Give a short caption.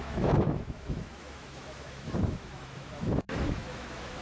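Wind gusting over the microphone, a low buffeting rumble that swells and falls, with indistinct voices in the background.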